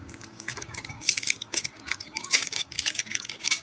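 Quick crackling and small plastic clicks from hands handling a replacement phone LCD panel against the phone's frame. They grow dense about a second in and last until near the end.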